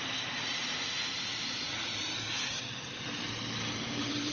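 Oxy-fuel cutting torch hissing steadily as its flame works on the steel spindle of a truck axle housing. A low steady hum comes in about three seconds in.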